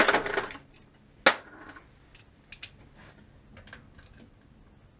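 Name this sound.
hand tools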